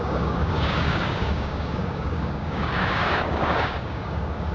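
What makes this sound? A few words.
wind noise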